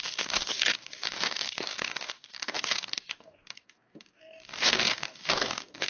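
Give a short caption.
Foil wrapper of a Panini Mosaic football card pack crinkling as it is handled and torn open by hand.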